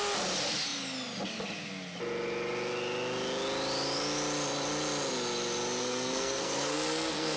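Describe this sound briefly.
Twin-turbo Lamborghini Huracán V10 running on a hub dyno under load, with a high turbo whine climbing over the engine note.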